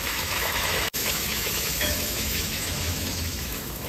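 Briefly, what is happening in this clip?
Dal puri deep-frying in hot oil in a small kadai, a faint steady sizzle as the puri puffs up.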